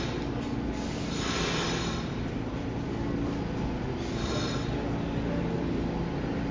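New York City subway train running through a station: a steady rumble and motor hum, with three short bursts of high hissing wheel-on-rail noise.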